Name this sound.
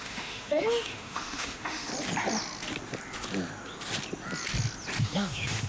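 birds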